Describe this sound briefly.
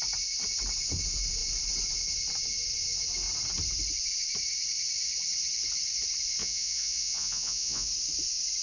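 A dense, steady chorus of summer cicadas.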